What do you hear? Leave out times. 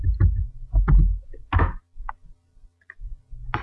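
Computer keyboard keystrokes and mouse clicks, an irregular run of short clicky taps.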